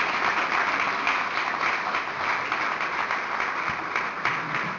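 Audience applauding: dense, steady clapping that dies away at the very end.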